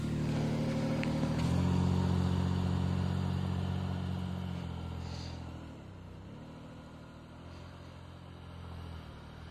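Isuzu VehiCROSS V6 engine held at high, steady revs as the SUV slides sideways through snow, easing off about five seconds in and running on lower. The exhaust sounds odd because the front exhaust Y-pipe has cracked.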